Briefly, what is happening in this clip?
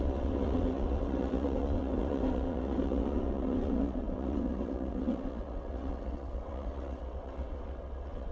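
British Rail Class 52 'Western' diesel-hydraulic locomotive with its train.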